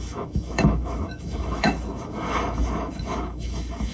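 Spatula scraping and stirring a thick peanut-butter and wheat-germ mixture in a glass mixing bowl, with a few light taps against the glass, the sharpest about two seconds in.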